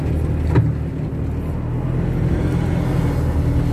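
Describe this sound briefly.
Kato crawler excavator's diesel engine running steadily under work, with a deep even hum. A few sharp knocks stand out.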